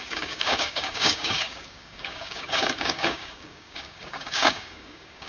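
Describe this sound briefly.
Dry leaf thatch at a roof eave rustling and crackling as it is pulled and trimmed by hand.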